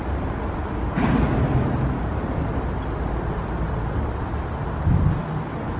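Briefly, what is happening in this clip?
Outdoor ambience.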